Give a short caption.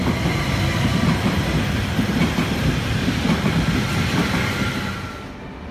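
Trains passing on the tracks.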